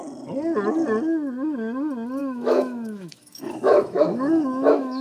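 Saint Bernard puppy howling: two long wavering howls, each sliding down in pitch at its end, with a couple of short sharp yelps in between.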